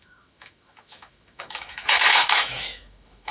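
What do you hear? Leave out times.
Sharp metallic clacks from a shotgun's action being worked by hand.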